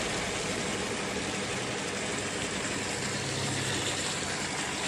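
Steady drone of a single-tub washing machine spinning a carpet dry, mixed with water running from a tap into a plastic bucket.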